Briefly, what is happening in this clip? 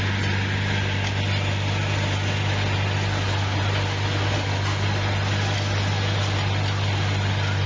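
Asphalt milling machine and dump truck working at close range: a steady heavy diesel hum over the noise of the road surface being milled.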